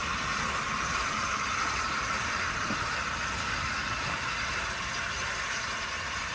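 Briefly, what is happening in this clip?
Peppercorn A1 Pacific steam locomotive 60163 Tornado moving slowly as a light engine, a steady hiss and rumble with shifting tones.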